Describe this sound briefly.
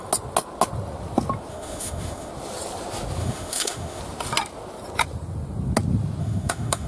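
A large knife splitting kindling sticks against a wooden chopping block, making sharp wooden knocks.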